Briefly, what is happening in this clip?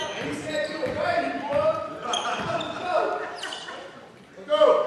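Basketball game in a gym: a ball bouncing on the hardwood floor in short sharp knocks, with players and spectators calling out, all echoing in the large hall.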